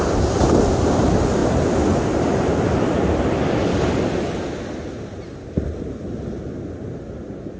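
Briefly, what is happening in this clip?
Ocean surf breaking and washing up a sandy beach, swelling and fading in long surges.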